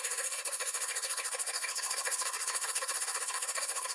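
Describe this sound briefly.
Sharpening stone on a guided-rod knife sharpener scraping rapidly back and forth along the edge of a Damascus steel kitchen knife.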